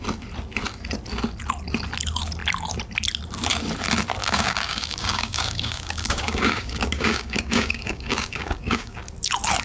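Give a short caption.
Close-miked crunching and chewing of fried chicken with a crisp, powder-seasoned coating (BHC Bburinkle): irregular crackles of the crust between bites, with wet chewing.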